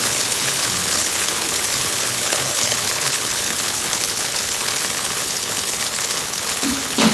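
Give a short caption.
Minced garlic frying in oil and butter in a stainless steel pan: a steady sizzle full of fine crackles.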